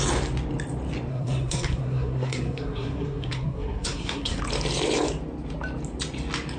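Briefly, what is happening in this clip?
Eating noodle soup: wet slurping of noodles and broth, with small clicks of a spoon and chopsticks against the bowl.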